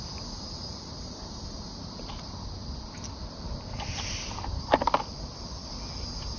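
Insects trilling steadily in two continuous high tones, over a low rumble, with a brief faint knock about four and a half seconds in.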